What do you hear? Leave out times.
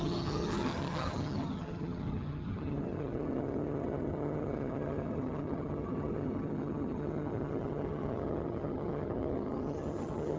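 Lamborghini Gallardo's twin-turbo V10, heard from inside the cabin.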